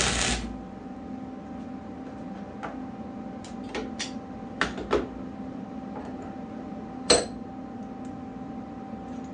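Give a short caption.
Metal tools and a short steel pipe piece being handled at a bench vise.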